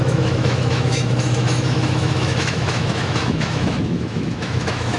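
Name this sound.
diesel locomotive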